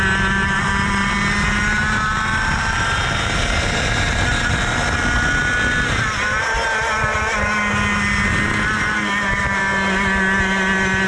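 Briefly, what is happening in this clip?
IAME KA100 100cc two-stroke kart engine at racing speed.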